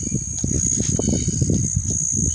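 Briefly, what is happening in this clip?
Steady high-pitched chorus of summer insects.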